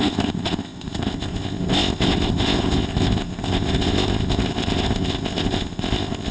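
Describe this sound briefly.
Mountain bike ridden along a dry dirt trail, recorded on a ride-along camera: wind buffeting the microphone over tyre rumble and frequent rattling knocks from the bike.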